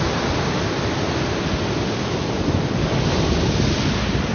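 Ocean surf breaking on a sandy beach: a steady wash of waves, with the hiss swelling as a wave breaks and rushes up the sand about three seconds in.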